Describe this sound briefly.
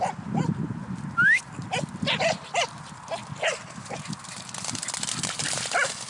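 Cocker spaniels giving short, repeated yips while running over waterlogged grass.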